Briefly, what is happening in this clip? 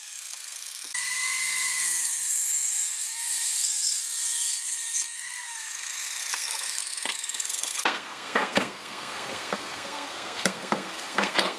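Sliding compound miter saw running and cutting through a plywood sheet.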